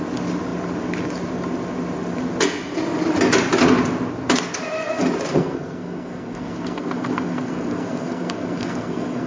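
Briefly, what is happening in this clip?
Polychem PC102 semi-automatic plastic strapping machine running with a steady hum. Several times it goes through a strapping cycle, a burst of whirring and clicking as it draws a plastic band tight around a box and feeds out fresh strap.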